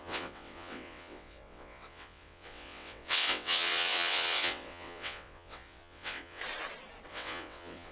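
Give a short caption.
8 mm steel drain-cleaning cable rattling and clicking against its drum as it is pulled out by hand and fed into a floor drain.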